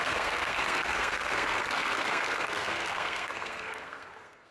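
A crowd clapping and applauding, fading out over the last second or so.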